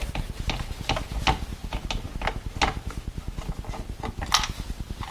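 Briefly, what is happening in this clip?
Scattered light clicks and taps of a T20 Torx screwdriver backing a small screw out of a plastic tailgate handle and handling its camera bracket.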